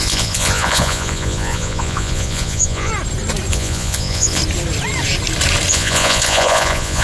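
Tilapia being worked free of a wet nylon cast net and put into a bag: a few sharp taps in the first second, soft rustling of net and reeds, and a louder rustle near the end as the bag is handled.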